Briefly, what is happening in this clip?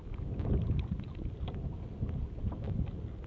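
Gillnet being hauled by hand over a small boat's gunwale: irregular rustles and knocks of the net and gloved hands against the hull, over a low wind rumble on the microphone.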